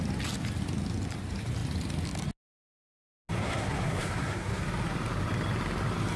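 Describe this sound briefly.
A motor vehicle engine running with a low, steady rumble.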